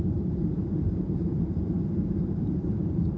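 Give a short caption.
Steady cabin noise inside a Boeing 737-800 climbing out after takeoff: the CFM56-7B engines at climb power giving a low, even rumble, heard from a rear-row window seat.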